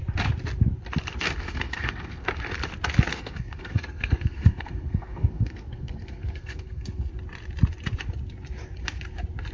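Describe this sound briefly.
Packing tape being peeled off and pressed onto a plastic poly mailer: crinkling plastic, the rip of tape strips pulled free, and hands rubbing and tapping the package on a shelf, in irregular rustles and clicks.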